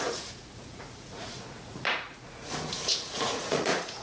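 Small empty essential-oil vials being taken out and handled. Two sharp clicks about one and a half and about three and a half seconds in, with rustling and light knocks between them.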